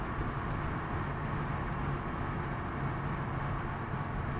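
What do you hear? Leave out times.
Cabin noise of a Honda S2000 at high road speed: steady wind and tyre noise with the engine running underneath, as the car slows from high speed.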